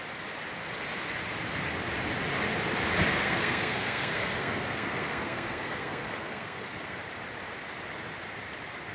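Sea surf washing against rocks: the wash swells to a peak about three seconds in, with a brief knock as the wave hits, then slowly eases to a steady lower wash.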